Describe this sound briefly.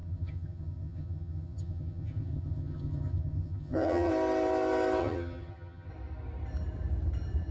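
BNSF freight train's diesel locomotive sounding its air horn for the grade crossing in the standard pattern: long, long, short, long.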